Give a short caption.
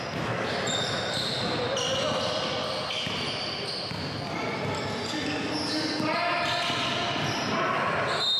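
Indoor basketball game: the ball bouncing on the hardwood court, many short high sneaker squeaks, and players' indistinct voices, all echoing in a large gym.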